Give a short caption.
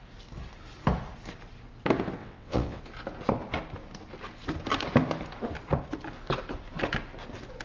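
Hard plastic engine cover and air-intake duct being handled and pressed onto their mounts: scattered plastic knocks and clicks.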